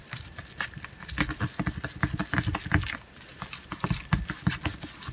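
Fingers pressing and rubbing a card down onto bubble wrap: faint, irregular taps and rustles of card and plastic, with a few dull thumps.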